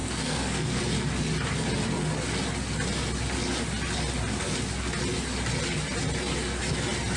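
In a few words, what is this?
water tap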